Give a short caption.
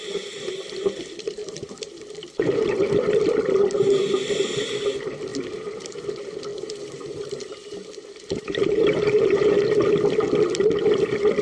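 A scuba diver breathing through a regulator underwater.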